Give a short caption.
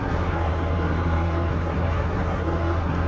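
Vehicle engine running steadily, a loud, even low drone with no breaks.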